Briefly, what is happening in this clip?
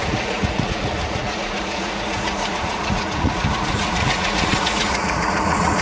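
Diesel train with an ALCo WDM3A locomotive: the engine rumbles as it runs.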